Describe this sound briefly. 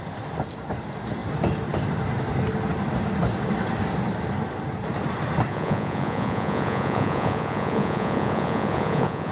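KiHa 40 diesel railcar running, heard through an open window: engine, wheel and rail noise with occasional clicks from rail joints.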